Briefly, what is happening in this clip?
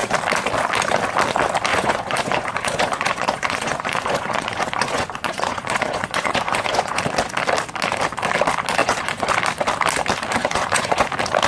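Foil ration packaging crinkling as it is handled in the hands.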